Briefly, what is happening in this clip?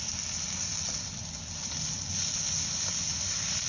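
Chopped choy sum greens sizzling as they are stir-fried in a wok, with a steady hiss that swells a few times as the spatula turns them and a low hum underneath.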